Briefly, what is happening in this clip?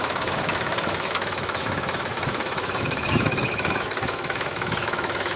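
Sonalika DI 745 III tractor's three-cylinder diesel engine running steadily under load as it works a rear-mounted rotavator through weeds and soil.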